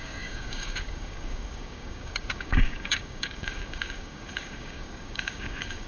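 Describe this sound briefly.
Clicks and clatter of an airsoft gun being handled.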